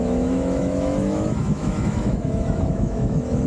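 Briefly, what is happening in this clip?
A 4x4's engine revving hard under load in soft sand.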